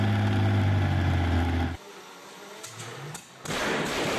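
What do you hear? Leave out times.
Rolls-Royce Meteor V12 petrol tank engine, a derated Merlin, running on a stand and revving up and back.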